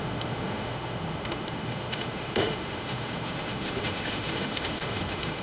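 Light clicks and ticks of a small screwdriver and screws against a tablet's metal frame as screws are driven back in, with one sharper click about two and a half seconds in.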